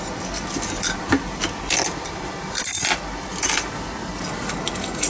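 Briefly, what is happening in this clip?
Scattered small clicks and clinks of a diecast Matchbox BMC 1800 Pininfarina model being taken apart by hand, its plastic interior and clear window piece prised from the metal body with a metal hook tool.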